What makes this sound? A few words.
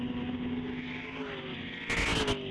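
race car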